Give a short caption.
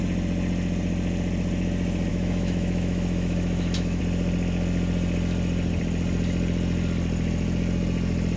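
Kubota BX25 compact tractor's three-cylinder diesel engine running steadily at a constant speed while its front loader levels soil and gravel.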